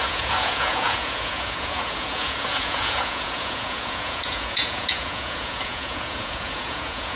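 Minced garlic sizzling in hot oil in a wok, stirred with chopsticks, a steady hiss as it fries toward golden and crisp. Three sharp clicks come a little over four seconds in.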